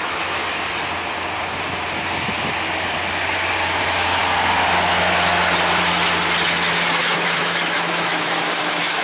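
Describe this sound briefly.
Airbus A330-941 (A330neo) jetliner's Rolls-Royce Trent 7000 turbofans at takeoff power: a loud, steady jet roar as the aircraft accelerates down the runway away from the listener on its takeoff roll.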